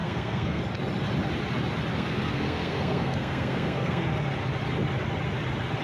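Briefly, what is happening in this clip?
Motorcycle riding through city traffic: the bike's engine running steadily under wind rush, with the surrounding cars and motorcycles.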